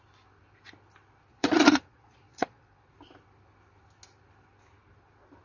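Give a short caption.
Eating and cutting open passion fruit with a metal spoon and a knife.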